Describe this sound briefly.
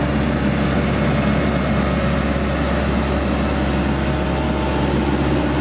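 Diesel engines of single-drum road rollers and a motor grader running steadily at close range.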